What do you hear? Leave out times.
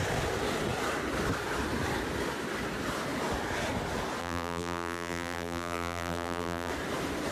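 A steam-hauled passenger train running, heard from an open carriage window: steady wheel-on-rail noise with clatter over the rail joints, mixed with wind on the microphone.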